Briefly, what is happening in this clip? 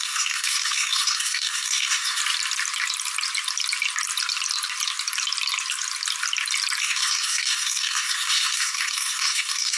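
Small polyresin tabletop water fountain running: a thin stream of water falling from its spout and trickling down through the tiered basins into the pebbled base, a steady fine patter of small splashes. It sounds thin, with no low tones.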